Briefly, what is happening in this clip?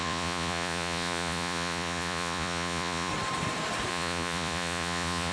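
Manual lathe running steadily while cutting a titanium bar.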